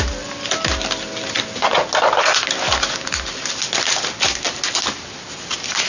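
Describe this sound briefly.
Clear plastic binder sleeves and photocards being handled: sharp taps and clicks as cards are tapped and slid into the pockets.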